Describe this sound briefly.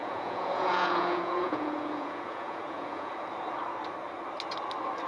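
Road and wind noise of a car at highway speed.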